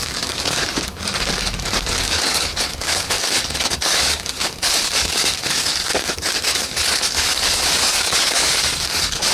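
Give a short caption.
Plastic packaging crinkling and crackling as a poly courier mailer and the plastic wrap inside it are torn open and handled, with many sharp crackles.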